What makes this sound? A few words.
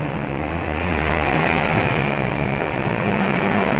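mechanical drone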